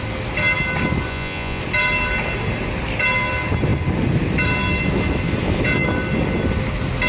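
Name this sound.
church bell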